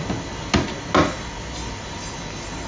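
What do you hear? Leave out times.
Plastic food-storage containers knocking and clattering against each other and the refrigerator shelves as they are shifted and pulled out. It is a string of sharp knocks.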